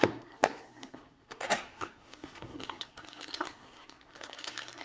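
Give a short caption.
Packaging rustling and crinkling as a cardboard camera box is opened and the camera, sealed in a clear plastic bag, is pulled out of it.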